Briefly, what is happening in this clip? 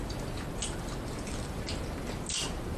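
A person eating: a few short, wet clicks and smacks.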